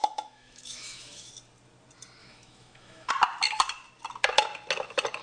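Plastic food-chopper bowl knocked and clinked against a glass mixing bowl to empty out ground chip crumbs. Sharp clicks at first, a short soft rustle of crumbs pouring out about half a second in, then a quick run of knocks from about two and a half seconds in.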